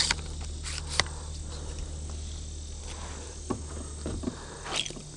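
Insects buzzing steadily over a low hum, with a few light knocks and clicks and a short burst of louder scuffling noise near the end.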